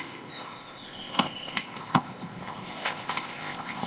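Pond water splashing and sloshing around people wading with a net, with scattered sharp knocks, the two loudest near the middle. A faint high whistle is heard about a second in.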